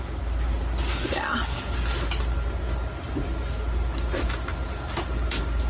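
Purses being handled and rummaged out of a cardboard box: faint rustling with a few sharp clicks near the end, over a low steady hum.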